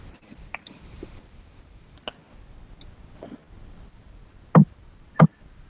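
Near-quiet line broken by about seven short, scattered clicks and taps; the two a little before and after the five-second mark are the loudest.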